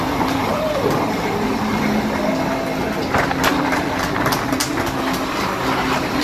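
Steady engine drone with an even low hum, heard from inside a glass-walled lounge, with a scatter of short clicks about halfway through.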